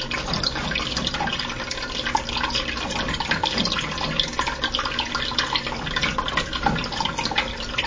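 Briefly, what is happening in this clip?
Aquarium water trickling and splashing steadily, a continuous patter of small splashes.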